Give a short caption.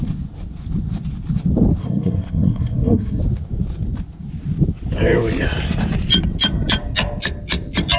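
A hammer taps a steel punch against the broken-off bolt in a dozer's track-frame roller mount.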